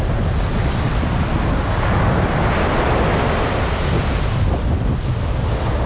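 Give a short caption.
Ocean surf breaking and washing up a sandy beach.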